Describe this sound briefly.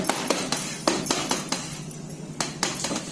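Hands patting and pressing jowar-and-rice flour dough flat into a bhakri on a flour-dusted steel plate.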